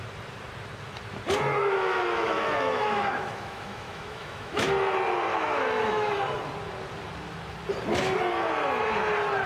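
A group of people yelling together in unison three times. Each call starts sharply and falls in pitch over about two seconds, with several voices heard at once.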